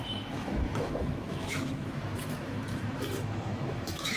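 Metal fork and spoon clicking and scraping against a plastic plate while eating rice: several short, separate clicks over a steady low hum.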